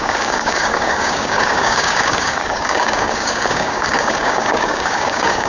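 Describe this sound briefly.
Bicycle rolling along a forest track covered in dry fallen leaves: a steady rustling of tyres over leaves and dirt, with scattered sharp knocks and rattles from bumps in the track.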